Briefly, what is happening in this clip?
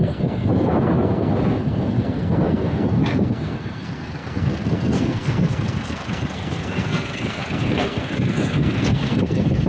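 Diesel engines of several small dump trucks running close by as they move in the pit.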